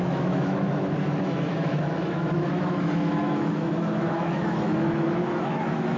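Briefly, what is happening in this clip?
Several compact tuner-class race cars running in a pack on a dirt oval, their engines revving up and down together as they lap.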